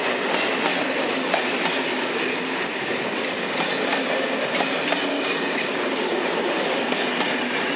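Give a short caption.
SNCF BB 26000-class electric locomotive passing.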